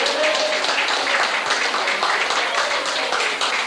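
A room full of people clapping and applauding, with voices mixed in.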